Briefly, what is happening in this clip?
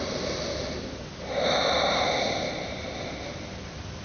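A woman breathing slowly.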